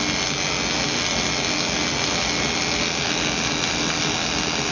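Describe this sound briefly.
Laser marking machine running as it etches a pattern into a round iron block: a steady mechanical drone with a constant low hum and faint high whines that shift slowly in pitch.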